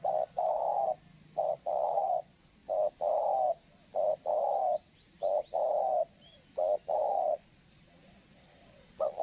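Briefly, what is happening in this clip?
Spotted dove cooing over and over as a lure call.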